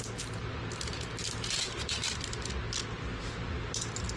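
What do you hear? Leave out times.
Crinkling and clicking of a plastic wrapper as a new lawn-mower oil filter is unwrapped by hand, in scattered short crackles over a steady low hum.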